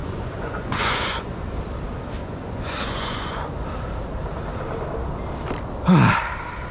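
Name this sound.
human exhale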